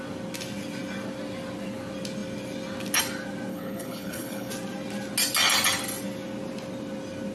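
Dishes and utensils clinking and knocking on the counter as food is handled in a salad bowl. There are a few sharp clinks, the loudest cluster about five and a half seconds in, over a steady low hum.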